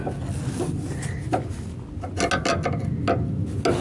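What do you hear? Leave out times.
Screwdriver prying and scraping against the steel deck linkage rods of a Craftsman riding mower while a pin is pushed out. It makes a run of irregular sharp metallic clicks and knocks.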